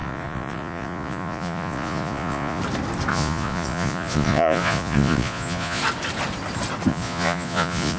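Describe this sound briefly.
Siberian huskies and other dogs playing, giving short yips and barks now and then.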